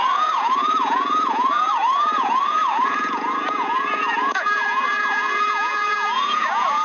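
Vehicle siren wailing in a fast repeating pattern of about two to three rising whoops a second, each dropping sharply before the next. A second steady tone joins through the middle and stops about two-thirds of the way in.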